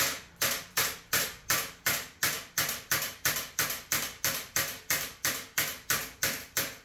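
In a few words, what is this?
hammer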